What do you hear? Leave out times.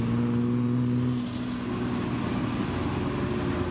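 Tuk-tuk engine running under way, its pitch repeatedly rising as it accelerates and dropping back as it shifts or eases off. Street traffic around it.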